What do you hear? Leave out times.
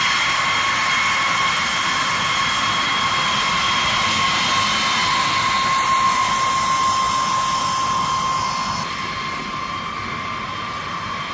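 B-52H Stratofortress's Pratt & Whitney TF33 turbofan engines running at taxi power: a steady high whine over a broad rush.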